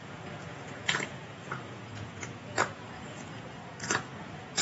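Homemade baby-powder slime being squeezed and kneaded by hand in a glass bowl, giving four short, faint squishy pops.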